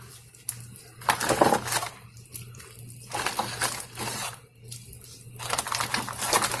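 Pieces of corn on the cob dropped one after another into a pot of water at a rolling boil: about five short splashing, rustling bursts over the bubbling of the water.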